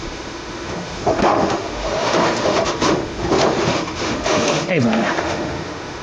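Sheet-metal control plate scraping and knocking against the wooden runners as it is slid into the slot under a beehive, with the loudest knock about one and a half seconds in. Bees buzz faintly under it.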